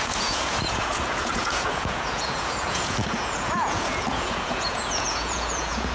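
A dog gives a few short, high yelps during disc play, the clearest about four seconds in, amid scattered light clicks and taps.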